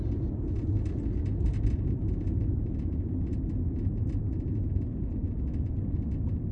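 A car running, heard from inside the cabin as a steady low rumble.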